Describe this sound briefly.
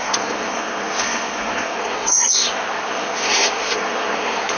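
Blue-black grassquit (tiziu) calling.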